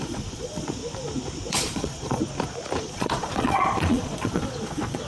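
Hooves of a cantering Pura Raza Española horse striking a dry dirt arena in an irregular beat, with one sharp crack about one and a half seconds in.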